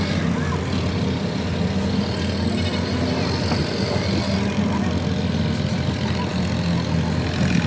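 An engine running steadily, a low, even drone with no change in pitch.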